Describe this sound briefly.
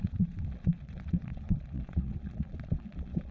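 Underwater sound heard through a camera held below the surface: a low, muffled rumble of moving water with a constant run of pops and crackles.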